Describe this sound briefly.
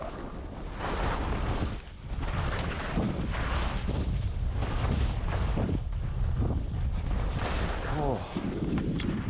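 Skis scraping and hissing over packed, chopped-up snow through a series of turns, each turn a swelling rush of noise, with heavy wind rumble on the microphone.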